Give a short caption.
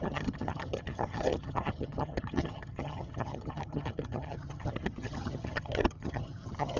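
A bulldog biting and chewing on a whole raw black chicken: irregular crunches and clicks of teeth on bone and flesh.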